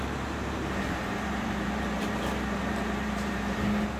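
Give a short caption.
Rear-loader garbage compactor truck's diesel engine running while the truck stands, a steady drone with a humming tone.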